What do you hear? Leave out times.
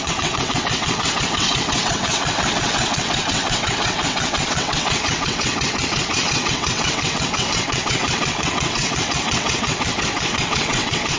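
A single-cylinder diesel tubewell engine running steadily under load, driving the well pump through a flat belt and pulley. It makes a fast, even thudding beat.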